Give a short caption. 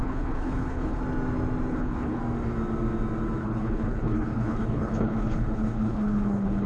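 JCB Fastrac 4220 tractor's diesel engine running steadily under load as it pushes a front snow plough, over a low rumble.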